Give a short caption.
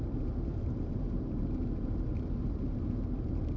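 Steady low rumble of a car cruising at motorway speed, heard inside the cabin: tyre, road and engine noise, with no marked changes.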